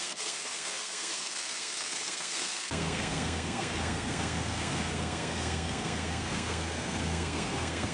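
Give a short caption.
Steady rushing of a waterfall.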